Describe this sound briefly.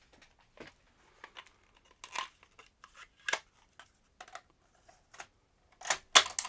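Aiwa XK-007 Excelia cassette deck being worked by hand: a series of clicks and clunks from the cassette door, transport buttons and tape mechanism.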